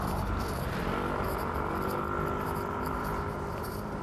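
A steady mechanical hum with several held tones, growing stronger about a second in, over a low rumble of street noise.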